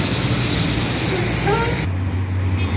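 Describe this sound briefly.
Town street traffic.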